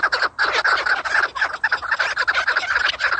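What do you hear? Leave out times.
A flock of chukar partridges calling in a rapid, continuous cackling chorus.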